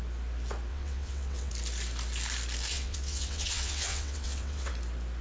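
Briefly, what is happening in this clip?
Foil wrappers of 2018 Bowman Chrome baseball card packs crinkling and tearing as the packs are ripped open, in a string of short crackly rips. A steady low hum runs underneath.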